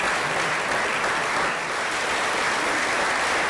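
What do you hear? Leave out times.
Audience applauding.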